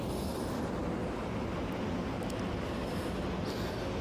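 Steady low background rumble of outdoor ambience, even and without any distinct event, with a faint brief rise of hiss about half a second in and again near the end.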